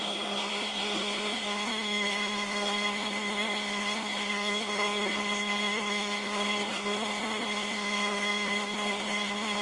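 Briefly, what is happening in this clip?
Milwaukee dual-battery cordless line trimmer running at speed, a steady high whine as its spinning line cuts grass along an edge.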